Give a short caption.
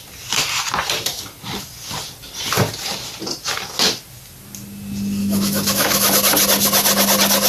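Pencil shading rapidly back and forth on sketchbook paper.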